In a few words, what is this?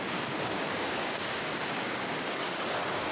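sea waves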